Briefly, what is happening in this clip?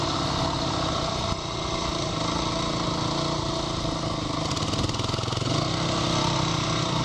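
Dirt bike engine under way.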